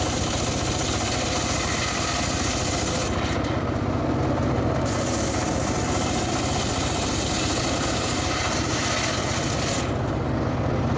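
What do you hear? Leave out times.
Homemade engine-driven circular saw bench ripping a log lengthwise, the large blade cutting through the wood over the steady running of its engine.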